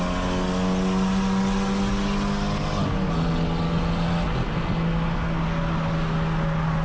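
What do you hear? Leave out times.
Infiniti G37's 3.7-litre V6 pulling hard under full throttle, heard inside the cabin.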